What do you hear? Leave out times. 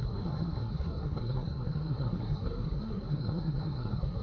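Steady wind noise of air rushing over the ASW 15 glider's cockpit and canopy under aerotow, with the tow plane's engine droning faintly underneath. A steady high tone runs through it.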